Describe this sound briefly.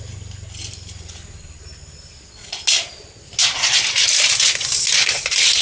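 Hand work in soil and sand.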